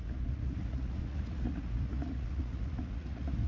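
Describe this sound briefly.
Wind buffeting the camera microphone under an open parachute canopy: a steady low rumble of rushing air.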